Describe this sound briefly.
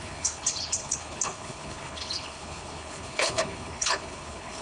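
Scattered light metal clicks and taps of a spanner and fingers working the armature mounting bolts on a Briggs & Stratton lawnmower engine, a few of them sharper than the rest. Birds chirp in the background.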